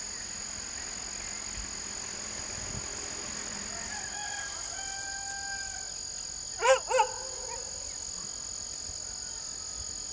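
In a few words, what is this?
rooster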